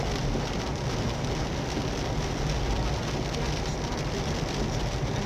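Heavy rain drumming on a car's roof and windshield, heard from inside the cabin as a steady hiss. A steady low rumble from the moving car runs underneath.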